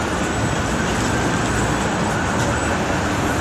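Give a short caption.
Dense city street traffic: a steady rumble of engines and tyres, with car horns honking several times.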